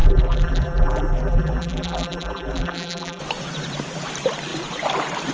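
Rapid ticking of a fly reel's click-and-pawl drag in short spells as a hooked fish runs and pulls line off the reel, over the steady rush of river water.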